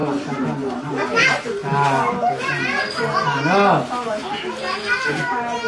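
Several people talking over one another in a crowded room, voices rising and overlapping throughout.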